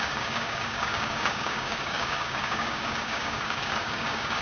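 Chopped onion frying in oil in a pan: a faint, steady sizzling hiss with scattered small crackles.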